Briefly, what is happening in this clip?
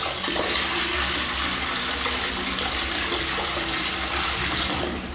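Johnson Suisse toilet flushed with a wall-mounted push button.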